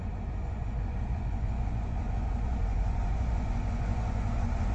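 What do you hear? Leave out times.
TCDD DE 22000-class diesel-electric shunting locomotive running as it hauls passenger coaches into the station, growing louder as it approaches and passes.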